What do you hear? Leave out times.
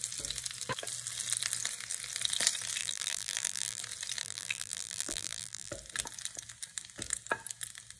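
Chicken frying in shallow oil, sizzling steadily while a wooden spoon turns the pieces and taps the pan.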